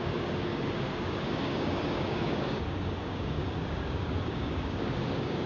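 Steady city background noise: a constant low rumble and hiss with a faint steady hum running underneath.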